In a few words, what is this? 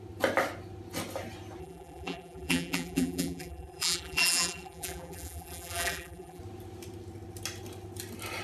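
knife chopping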